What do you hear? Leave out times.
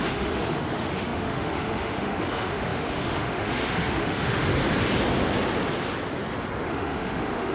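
Ocean surf breaking and washing around the wading angler, with wind on the microphone.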